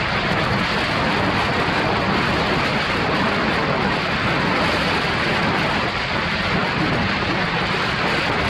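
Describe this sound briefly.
Steady rushing noise of skiing downhill: wind buffeting the microphone, with skis sliding and scraping over groomed snow.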